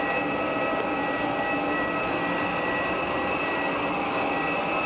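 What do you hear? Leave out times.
Steady loud rush of a parked airliner's turbine.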